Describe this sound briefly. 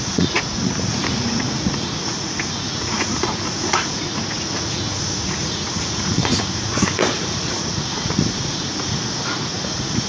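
Boxing gloves striking during sparring: scattered sharp smacks of gloved punches.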